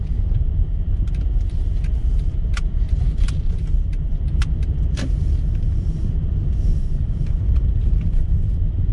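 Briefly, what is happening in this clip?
Steady low rumble of a car's engine and tyres heard from inside the cabin while driving.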